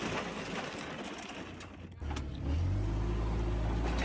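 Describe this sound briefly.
Propane-fuelled Daewoo forklift engine running and revving as the forklift drives over and smashes a semi truck hood, with cracking and crunching as the hood panels break apart.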